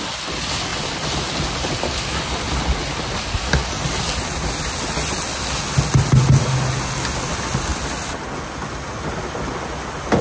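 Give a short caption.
Steady rushing hiss of storm wind and rain.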